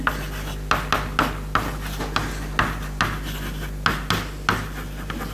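Chalk writing on a chalkboard: short, sharp taps and scrapes as each letter is struck, about two a second at an uneven pace.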